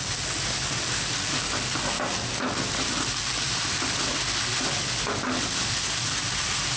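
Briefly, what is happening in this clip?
Fried rice sizzling steadily in a nonstick frying pan over a gas flame as it is stir-fried with a spatula.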